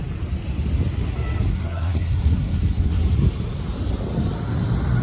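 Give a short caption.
Wind buffeting the microphone: a continuous, uneven low rumble that swells and dips in gusts.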